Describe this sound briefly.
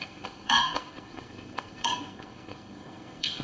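A person chewing a mouthful of stir-fried mushrooms and rice, with short irregular mouth clicks and occasional light clinks of a metal spoon and fork against the plate.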